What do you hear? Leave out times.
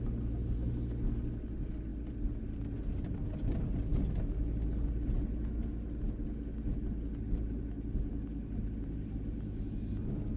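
Inside the cab of a 1990s VW T4 Caravelle van on the move: the engine runs under a steady road and tyre rumble, its pitch rising and falling with speed. A few brief knocks are heard over it.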